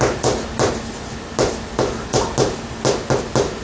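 Chalk tapping against a chalkboard while handwriting: about a dozen sharp, irregular taps as each stroke of the characters is made.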